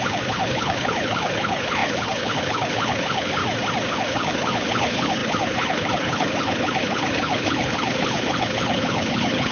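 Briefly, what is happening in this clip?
Pre-blast warning siren sounding continuously across the earthwork site, the signal that a blast is imminent.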